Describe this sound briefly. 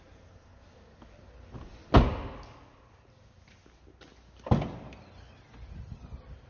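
Renault Captur car doors being shut.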